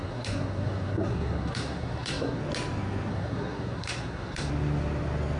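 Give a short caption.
About ten sharp clicks at irregular intervals, over a low steady hum.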